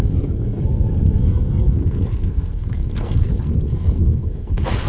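Wind buffeting an action camera's microphone, a steady low rumble, while a hooked bass is played beside a kayak; near the end comes a short splash of water.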